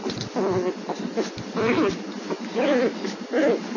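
Chihuahua puppy giving a string of about five short, high-pitched yaps and squeaky growls, each rising and falling in pitch: a very young dog trying out its bark.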